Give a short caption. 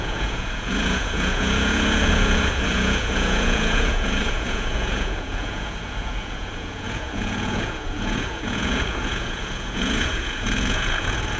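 Copperhead surface-drive mud motor running under load as the jon boat pushes through thick marsh vegetation, with grass brushing and scraping along the hull.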